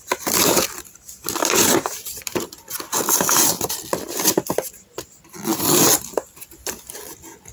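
Cardboard toy box being torn open and a clear plastic blister pack pulled out of it: several short, irregular bursts of tearing and crinkling.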